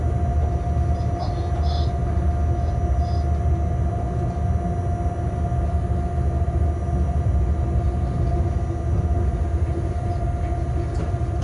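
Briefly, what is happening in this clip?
A locomotive running light along the track: a steady rumble of wheels on rails under a steady two-note hum.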